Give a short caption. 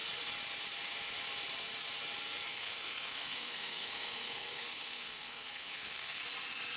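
Belt grinder running while beech wooden knife handle scales are ground down against its abrasive belt: a steady high hiss.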